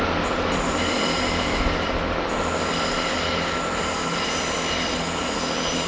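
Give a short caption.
GWR Class 166 diesel multiple unit running into the platform on a curve: steady diesel engine hum.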